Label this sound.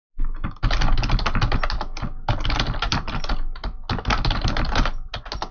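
keyboard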